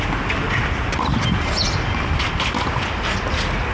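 Scattered light knocks and footsteps on a clay tennis court, with two louder knocks, over a steady low rumble.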